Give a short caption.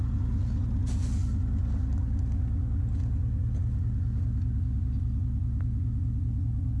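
Supercharged 2001 Dodge Ram 1500's 5.2-litre V8 idling steadily with a low, even note.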